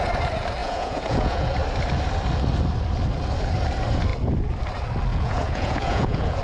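Wind buffeting the microphone of a camera on a Sur-Ron electric dirt bike as it rides a dirt jump track, over a steady whine from the bike's electric motor.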